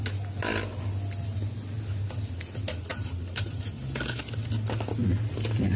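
Freshly cleaned electric stand fan running, a steady low motor hum, with one sharp click about half a second in and scattered light clicks from handling the fan's metal grille.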